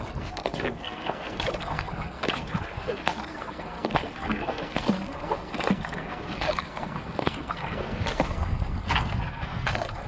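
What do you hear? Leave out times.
Kayak being paddled: paddle blades dipping and splashing, with frequent small drips and splashes of water close by on the deck.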